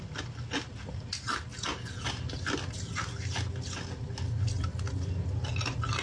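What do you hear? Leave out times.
Hard clear ice being bitten and crunched between the teeth: a dense, irregular run of sharp cracks and crunches. Ice pieces clicking against a plastic ice mould tray as they are pried out.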